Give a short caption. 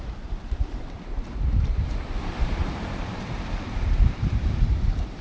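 Sea surf breaking and washing against the rocky shore, rising and falling in irregular surges. Wind rumbles on the microphone throughout.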